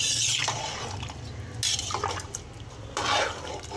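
Metal slotted spoon stirring rice and mutton in a pot of water, scraping the pot and sloshing the liquid in a few separate strokes, over a steady low hum.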